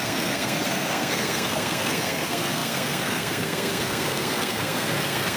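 Athirapally Falls roaring: a loud, steady rush of heavily falling water that does not let up.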